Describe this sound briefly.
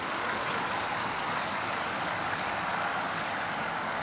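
Steady rushing water noise of a 1/6-scale model Mersey-class lifeboat running across a river, leaving a wake.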